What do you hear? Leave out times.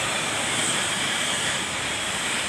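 Hammer blows on the steel of a flail mower rotor assembly, tapping parts into place during reassembly.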